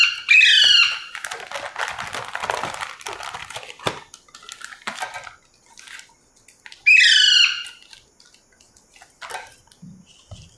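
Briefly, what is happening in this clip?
A green pet parrot squawking.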